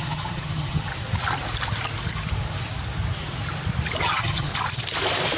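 Water splashing and sloshing as a monkey swims, in short bursts that grow stronger from about three and a half seconds in, over a steady low rumble of wind on the microphone.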